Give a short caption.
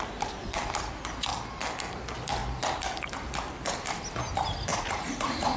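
Footsteps of hard-soled shoes on tarmac.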